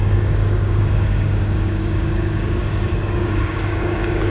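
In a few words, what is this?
truck engine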